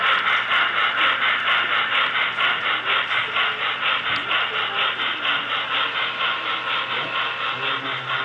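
Steam-locomotive chuffing from the sound unit of a model New York Central 4-8-4 Niagara steam locomotive: a steady quick beat of about five hissing chuffs a second, slowly fading as the train moves on.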